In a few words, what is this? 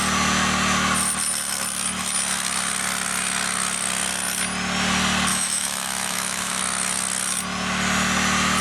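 hammer drill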